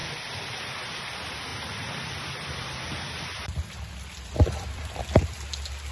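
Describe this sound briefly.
Steady rushing of a small forest stream.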